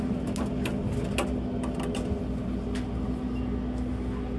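Steady low hum inside an elevator car, with a few faint light clicks as the lower-level car button is pressed and lights up.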